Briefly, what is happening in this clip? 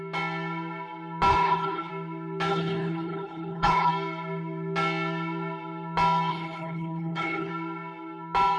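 A single large bronze church bell swung full-circle by its electric motor in a steel frame.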